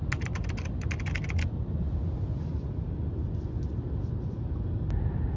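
Steady low road rumble inside the cabin of a car driving on a highway. It opens with a quick rattle of sharp clicks lasting about a second and a half.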